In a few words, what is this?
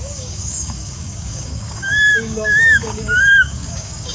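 macaque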